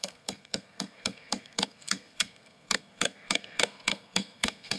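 Hammer driving a nail through a plastic fence insulator into a tree trunk: quick, even strikes about three to four a second, with a short pause about two and a half seconds in.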